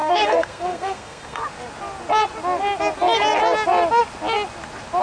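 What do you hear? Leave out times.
A flock of swans calling, many birds at once.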